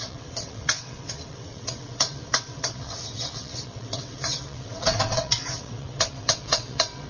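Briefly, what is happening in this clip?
Metal spatula scraping and clinking against a steel wok while stir-frying egg fried rice.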